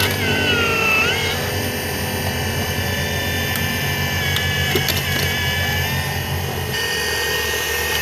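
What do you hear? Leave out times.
Electric motors of radio-controlled model excavators whining while they dig and swing. The pitch wavers up and down as the arms work under changing load, with a few scattered clicks.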